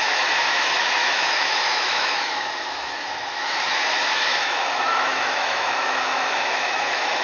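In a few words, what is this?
hair dryer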